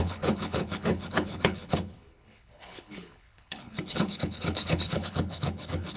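A one-inch metal mud knife scraping WD-40-softened tar paper off a hardwood floor in quick, short, rasping strokes. The scraping stops for about a second and a half around one and a half seconds in, then starts again.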